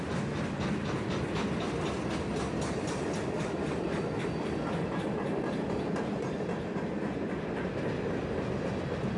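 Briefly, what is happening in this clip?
A CSX mixed freight train's cars rolling past: a steady rumble of steel wheels on rail.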